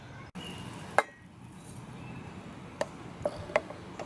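Light metallic clinks of a Stanley stainless-steel camp cup knocking against the saucepan it is set into as a double boiler. There are about four clinks, the clearest about a second in, over a steady low hum.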